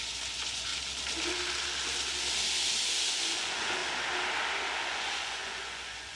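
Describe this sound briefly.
Air-operated side dump ballast car unloading: a loud hiss and the rush of crushed-rock ballast pouring off the tipped body.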